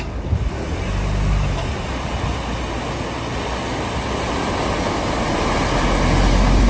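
Motor vehicle engine running as it drives past, over a steady rushing noise, growing louder toward the end before cutting off suddenly.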